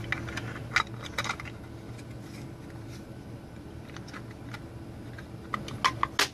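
Light clicks and taps of a small switching power supply's board and case being handled and fitted together, with a burst of sharper clicks about six seconds in as the parts snap into place. A faint steady hum runs underneath.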